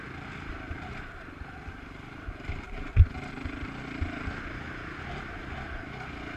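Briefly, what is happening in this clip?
Off-road motorcycle engine running steadily under way on a rough dirt trail, with scattered sharp thumps.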